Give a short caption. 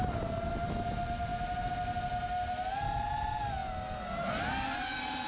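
Racing quadcopter's brushless motors and propellers whining, the pitch rising and falling with the throttle.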